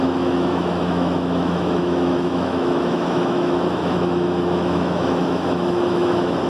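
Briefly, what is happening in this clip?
Standing H-series metro train (São Paulo Metro Line 3) with its auxiliary equipment running.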